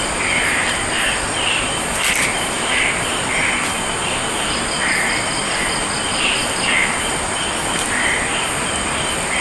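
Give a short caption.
Chorus of insects such as crickets: a steady high-pitched shrill, a pulsed trill that starts and stops several times, and scattered short chirps lower down.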